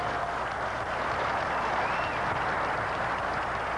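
Studio audience applauding, a steady even wash of clapping.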